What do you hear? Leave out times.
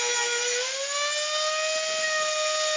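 Dremel rotary tool running at high speed with a high whine while cutting into a BMW E36 headlight housing.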